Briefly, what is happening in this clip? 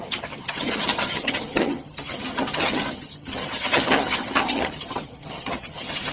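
Irregular clattering, knocking and scraping of loose old wooden planks and roofing debris being pulled and shifted by hand.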